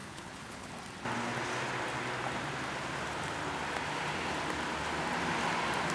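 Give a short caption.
Wet snow and sleet falling, an even pattering hiss like light rain, with a few faint ticks of single drops.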